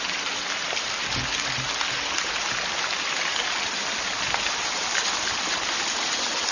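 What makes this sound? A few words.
water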